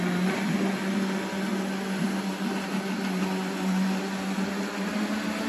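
Vitamix blender motor running steadily at one pitch, churning a thick oat and banana muffin batter while the tamper is pushed down into it through the lid.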